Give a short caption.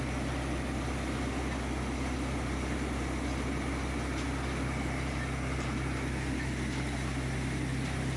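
Diesel engine of a bored-piling rig running steadily at constant speed, a low, even hum.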